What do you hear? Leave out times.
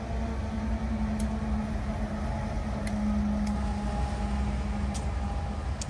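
Two GE AC4400CW diesel-electric locomotives giving distributed power at the rear of a freight train pass close by, with a steady engine drone over heavy wheel rumble and scattered sharp clicks from the wheels on the rails.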